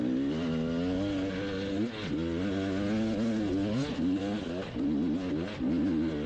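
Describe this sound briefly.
GASGAS EC 300 two-stroke enduro motorcycle engine, close up, its revs rising and falling over and over as the throttle is worked. The blips turn shorter and choppier.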